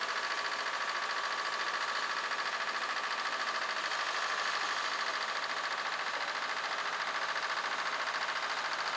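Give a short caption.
Diesel engine of a large wheeled feller buncher running steadily and loudly as the machine drives down off a trailer ramp onto pavement.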